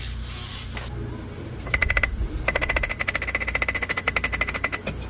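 Hand ratchet wrench clicking rapidly while a bolt is turned: a short burst of clicks about one and a half seconds in, then a longer even run of about ten clicks a second that stops after a couple of seconds, each click with a slight metallic ring.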